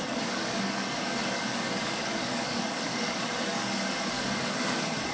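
Dense, continuous crackle of a firecracker barrage, heard as a steady wash of noise from a video played over a classroom's speakers.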